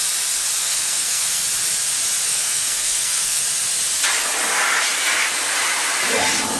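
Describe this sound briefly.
Compressed air hissing steadily out of an air blow gun, bleeding down an air compressor's tank.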